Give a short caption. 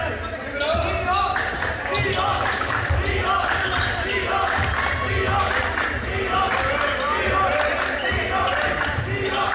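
A basketball bouncing on a hardwood gym floor during play, amid the voices of spectators and players, echoing in a large gym.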